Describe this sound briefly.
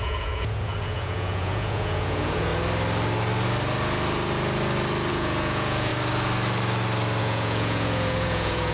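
Ford 400 (335-series) V8 with ported aluminium heads, a hydraulic roller cam and a 750 CFM carburettor, run on an engine dyno.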